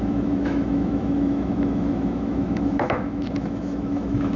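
Two quick hard knocks about three seconds in, a few lighter clicks, as a loaf of homemade soap is handled and cut with a knife or cutter on the counter. A steady low appliance hum runs underneath.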